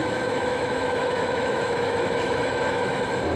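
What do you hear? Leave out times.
Machinery of a waste-processing line running steadily, a hum of several held tones.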